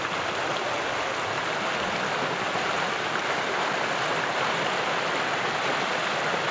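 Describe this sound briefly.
Water rushing over the stones of a newly opened, stone-lined fish bypass channel, just released through its sluice gate.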